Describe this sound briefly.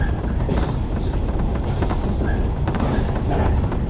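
Inside the car of a Shinano Railway electric local train running along the line: a steady low rumble of wheels and running gear, with a continual irregular clickety-clack of the wheels over the rails.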